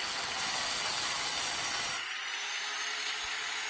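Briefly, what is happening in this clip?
Electric drill running with its bit working against dry coconut, a continuous grinding noise over the motor's whine.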